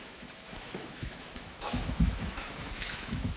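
A few footsteps on a hard floor in the second half, after a quiet stretch of room sound.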